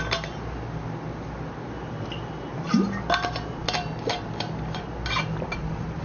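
Scattered light clinks and taps, several ringing briefly, over a steady low hum.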